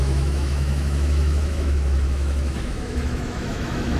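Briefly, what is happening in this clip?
City street traffic.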